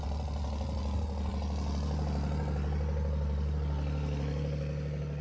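Tractor engine running under load as it pulls a plough through sticky, wet ground, a loud steady roar that grows to its loudest about three and a half seconds in and drops away near the end.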